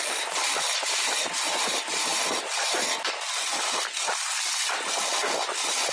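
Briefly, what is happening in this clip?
A hand-held turning chisel cutting a spinning wooden blank on a wood lathe: a steady scraping hiss with many sharp, irregular ticks.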